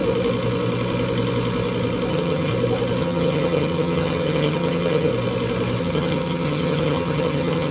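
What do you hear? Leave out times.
Coleman Presidential mobile-home furnace's inducer (draft) motor running with a steady hum. The pressure switch is not clicking closed, so the burner doesn't light; the combustion air switch is failing to close, which the technician takes for a probably bad pressure switch.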